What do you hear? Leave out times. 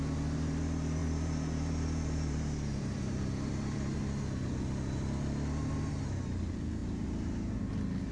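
ATV engine running at a steady cruising pace on a dirt track.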